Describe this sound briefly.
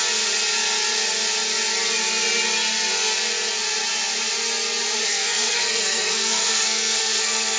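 DJI Mavic Mini quadcopter hovering, its four small propellers giving a steady, high buzzing whine.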